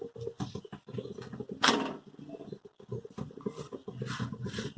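A hand pressing and smoothing a stack of thin maida dough sheets on a hot tawa, making faint, irregular rubbing and patting, with one louder rustle about two seconds in.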